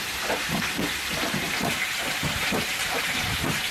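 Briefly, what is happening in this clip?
Chicken pieces frying in a pan over an open wood fire: a steady sizzle with frequent crackles and pops.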